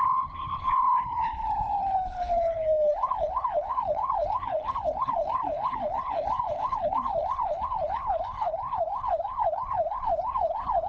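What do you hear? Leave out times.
Siren of a Peugeot Boxer fire-brigade rescue vehicle on an emergency run, heard from inside the cab over engine and road rumble.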